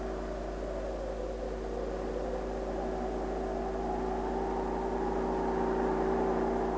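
Vehicle engines as they pull away: a steady drone that swells slowly and then eases off near the end.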